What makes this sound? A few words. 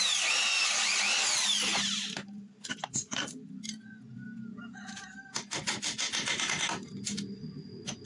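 electric drill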